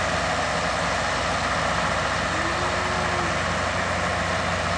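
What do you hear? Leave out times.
Tractor engine running steadily, driving a straw bale shredder that blows chopped straw out in a constant rush.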